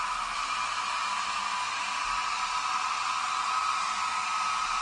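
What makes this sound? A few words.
hair dryer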